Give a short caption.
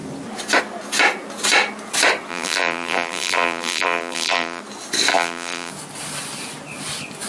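Chef's knife chopping an onion on a wooden cutting board: a run of about ten quick chops.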